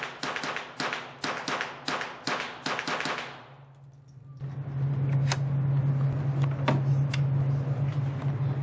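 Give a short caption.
Smith & Wesson M&P 15-22 semi-automatic .22 LR rifle firing, each crack ringing briefly in an indoor range.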